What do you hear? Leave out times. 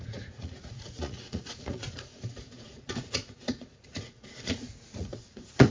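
Cardboard packaging being handled: rustling, scraping and light taps as a printed cardboard sleeve is slid off an inner box.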